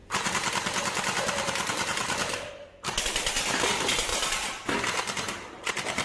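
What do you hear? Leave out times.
Toy machine gun firing in rapid automatic bursts, with a few short breaks between runs of fire.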